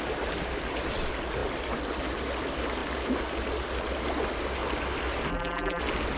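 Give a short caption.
Shallow creek riffle, steady rushing and gurgling of water over stones. A few faint brief taps sit over it.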